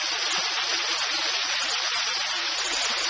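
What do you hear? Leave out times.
Water of a boulder waterfall splashing down over the rocks: a steady, even rushing hiss.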